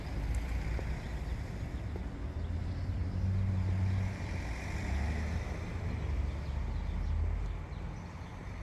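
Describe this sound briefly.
Street traffic: cars and trucks passing with a low engine rumble and tyre noise.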